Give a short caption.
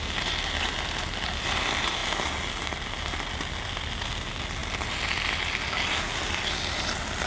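Pike frying in oil in a pan over an open fire.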